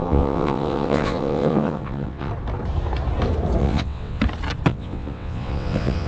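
Skateboard wheels rolling over rough concrete, with sharp clacks of the board striking the ground and ledge during tricks.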